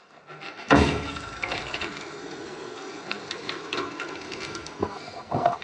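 Water rushing through a hose and fill valve into a central-heating system, topping up its pressure. It starts suddenly about half a second in and runs on as a steady rush, with a few clicks.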